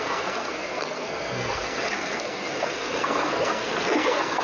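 Shallow creek water running steadily over rocks, with light splashing about two and a half to three and a half seconds in as a cast net is pulled back through the water.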